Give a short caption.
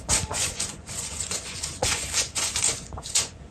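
A kitten's paws and claws scrabbling and skittering on a hard floor: quick scratchy rustles and taps.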